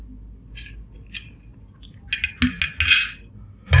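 Steel spoon scraping and clinking on a stainless steel plate, gathering up rice. A few faint scrapes at first, then a run of scrapes and clicks from about halfway, ending in a sharp knock.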